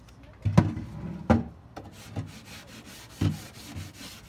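Hand sanding of old wooden dresser drawers: sandpaper rubbing and rasping on the wood, broken by several wooden knocks and bumps as the drawers are handled. The loudest knocks come about a second in and again half a second later.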